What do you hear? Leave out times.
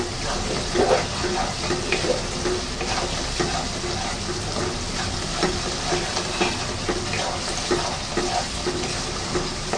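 Spice paste frying in oil in a non-stick wok with a steady sizzle, while a wooden spatula stirs it, scraping and tapping against the pan now and then. The masala is being fried down until the oil separates.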